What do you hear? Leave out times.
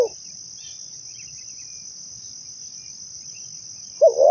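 Spotted dove cooing.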